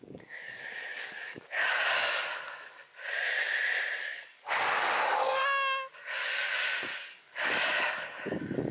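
A person breathing heavily and wheezily while walking uphill, one long noisy breath about every second and a half. Small birds chirp now and then between the breaths.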